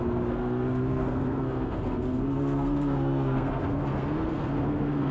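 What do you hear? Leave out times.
Race car engine heard from on board at racing speed.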